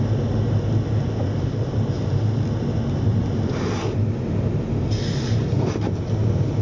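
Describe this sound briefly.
A car driving on a paved road, heard from inside the cabin: a steady low rumble of road and engine noise.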